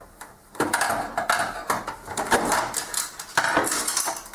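Plastic front paper-feed tray assembly of an HP LaserJet 6P being handled and lifted out of the printer frame: a run of irregular hard plastic knocks and rattles.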